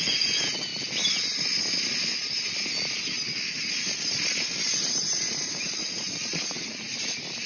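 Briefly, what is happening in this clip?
Pressurised gas hissing steadily from a hose.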